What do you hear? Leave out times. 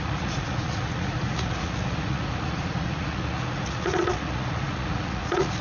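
A few scattered short clicks and ticks from fishing line and a small hook being handled while a dropshot knot is tied, over a steady low hum.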